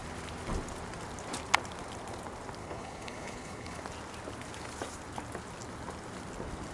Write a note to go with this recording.
moderate rain in front of the hotel entrance. drops on the bushes and taxis stopping.